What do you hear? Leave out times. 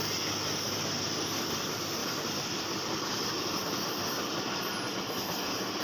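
Passenger train passing close by.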